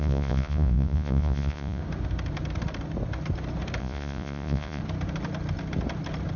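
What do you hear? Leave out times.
Motorcycle engine running as it is ridden slowly over a rough, rocky dirt track.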